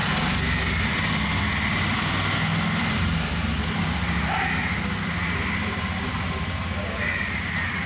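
Steady low outdoor background rumble with a light hiss, fading slightly, with a few brief faint sounds about halfway through and near the end.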